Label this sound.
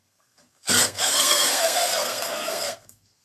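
cordless drill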